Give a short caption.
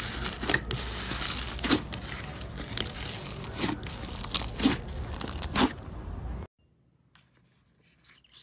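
Slime being squished and poked by hand, in three parts.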